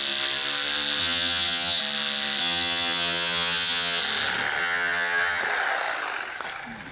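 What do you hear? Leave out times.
Electric knife switched on and running steadily with a hum as its blades saw through four-inch-thick foam.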